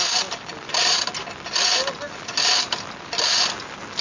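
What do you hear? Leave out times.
Manual chain hoist (chain block) being worked to lift a concrete utility pole.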